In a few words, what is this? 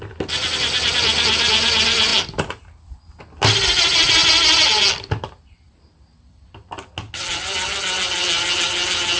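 impact driver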